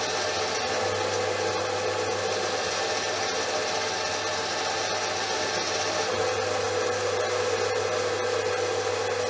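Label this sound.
metal lathe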